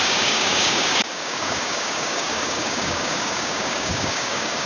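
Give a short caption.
Steady rushing of a mountain stream tumbling over rocks in a small waterfall.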